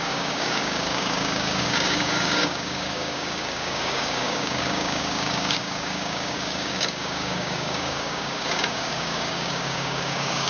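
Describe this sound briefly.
Red Roo stump grinder's petrol engine running steadily under load while its cutting wheel grinds into a date palm stump and throws out chips.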